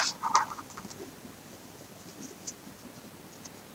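A few faint scratchy rustles from hands handling strands of wool yarn in the first second, then near silence.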